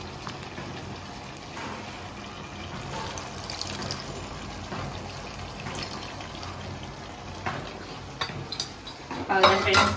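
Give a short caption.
Tamarind water poured in a thin stream into a steel pan of cooked black-eyed peas and bottle gourd, a soft liquid pour that is stirred in.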